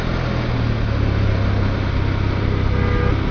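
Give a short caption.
Motorcycle engine running under way, heard from the rider's seat over wind noise.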